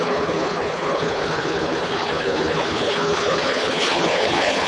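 Speedway motorcycles racing flat out, their 500 cc single-cylinder methanol engines giving a steady, high-revving engine note that swells a little in the second half.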